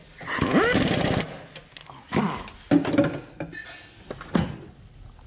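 A half-inch pneumatic impact wrench spins up with a rising whine and hammers for about a second, running down the 15 mm nuts on the transmission support. Quieter handling noises follow, with a sharp metal click near the end.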